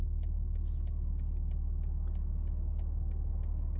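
BMW G80 M3's twin-turbo straight-six running steadily at low revs, heard from inside the cabin as a low, even hum, with faint irregular light ticks over it.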